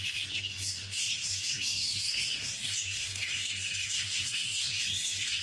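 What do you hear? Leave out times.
A flock of budgerigars chattering and squawking together in a continuous, dense high-pitched warble, with a steady low hum underneath.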